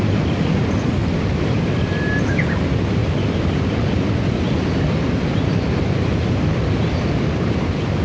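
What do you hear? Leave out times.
Waterfall and river rapids rushing steadily. A bird chirps briefly a few times.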